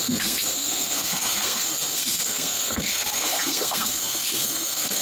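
Eating by hand: scattered short wet smacks and clicks of chewing and fingers picking food from plates, over a steady high insect drone.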